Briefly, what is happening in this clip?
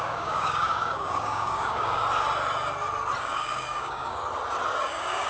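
A large flock of laying hens clucking together in a steady, dense din, with a low rumble underneath for most of the time.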